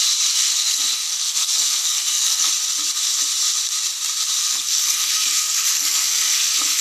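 Chopped onion, capsicum and freshly added tomato sizzling steadily in hot mustard oil in a frying pan, stirred with a wooden spatula that gives faint light knocks against the pan.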